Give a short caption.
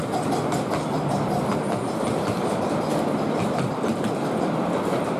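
Miniature steam railway train running along the track, heard from aboard: a steady rattle and rumble of wheels clattering over the rails.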